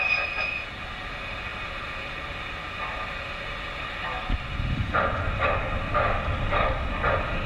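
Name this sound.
model train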